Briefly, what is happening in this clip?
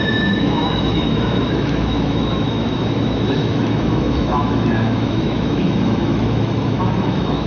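Train noise on a station platform.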